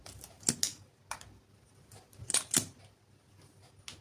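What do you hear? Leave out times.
Small hard-plastic clicks and taps from handling a plastic lipstick tube and pulling off its round cap.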